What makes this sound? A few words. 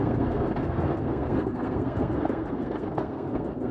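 snowplow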